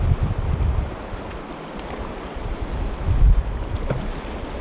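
Steady rush of a fast, riffled river flowing past the wading angler, with low gusts of wind buffeting the microphone, the strongest about three and a half seconds in.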